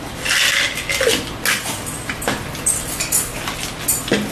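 Forks and dishes clinking at a dinner table: a short rush of noise about half a second in, then several sharp clicks of metal on plate.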